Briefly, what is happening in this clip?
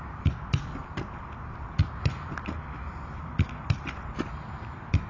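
A Gaelic football being kick-passed back and forth with the instep, alternating feet.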